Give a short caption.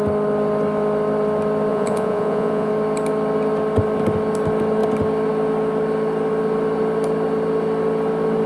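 500GB USB external hard drive running with a loud, car-like hum of several steady tones.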